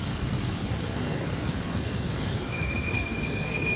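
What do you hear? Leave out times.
Steady high-pitched drone of cicadas over a low rumbling noise.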